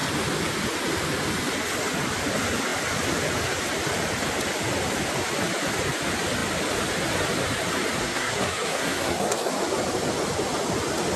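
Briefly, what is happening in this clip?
Octopus skewers grilling over charcoal embers, hissing steadily.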